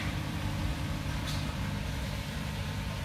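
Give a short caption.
Steady low machine hum, with several fixed low tones that do not change.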